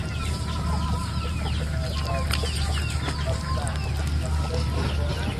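Chickens clucking, with many short high peeping calls, over a steady low rumble. A sharp click sounds once just before the end.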